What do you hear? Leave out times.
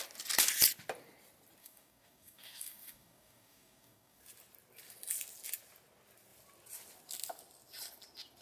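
Dry, papery onion skins rustling and crackling in short, irregular bursts as onions are picked out of a wicker basket of onions and potatoes and handled.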